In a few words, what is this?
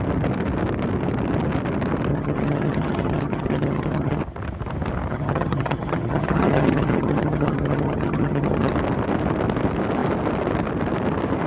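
wind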